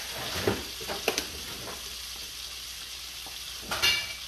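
Butter melting and sizzling in a hot skillet, a steady crackling hiss, with a few brief knocks, the last near the end.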